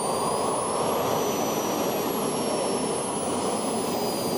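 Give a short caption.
Swiwin SW120B model turbine jet engine running: a steady rush of exhaust under a high turbine whine.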